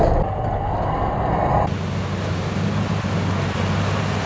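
Off-road 4x4 engines running under load. About two seconds in, the sound cuts to a Mitsubishi Pajero Sport ploughing through deep mud, heard mostly as a steady rushing noise.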